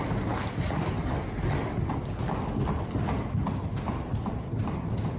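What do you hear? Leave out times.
A horse's hooves striking the sand footing of an indoor arena in a steady rhythm as it moves along the rail under saddle.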